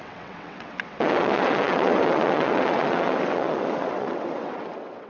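A sudden loud burst of noise about a second in, fading slowly over about four seconds and cut off abruptly near the end.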